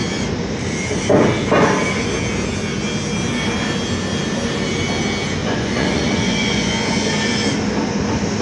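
Steady machinery noise of a steel fabrication workshop, with two sharp knocks in quick succession a little over a second in.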